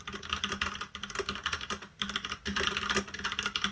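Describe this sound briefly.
Fast continuous typing on an Ajazz mechanical keyboard with Gateron Brown switches: a rapid, even clatter of keystrokes, broken by a few short pauses.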